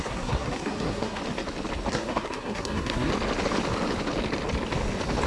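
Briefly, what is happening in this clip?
Wind buffeting a helmet-mounted action camera's microphone over the rumble and rattle of a mountain bike rolling down a rough, rocky trail. The noise is continuous and fluctuating, with a heavy low rumble.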